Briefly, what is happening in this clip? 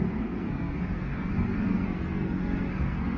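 Road traffic: cars passing with a steady rumble.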